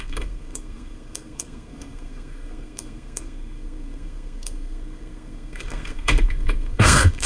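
Sparse, light clicks of a computer keyboard and mouse, a few isolated taps spread over several seconds, growing busier near the end with a louder short rush of noise about seven seconds in.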